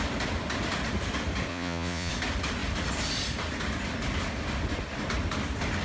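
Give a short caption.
Indian Railways EMU commuter train running at speed, heard from its open door.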